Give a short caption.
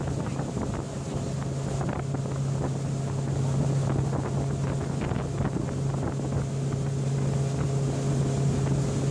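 Small boat's motor running steadily with a low drone, with wind buffeting the microphone.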